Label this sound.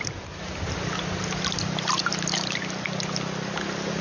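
water splash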